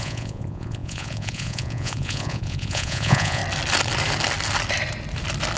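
Crinkling and crackling of a small clear plastic bag being opened and handled by hand.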